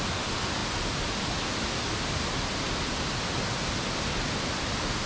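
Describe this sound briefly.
Tortum Waterfall's falling water rushing in a steady, even din with no pauses.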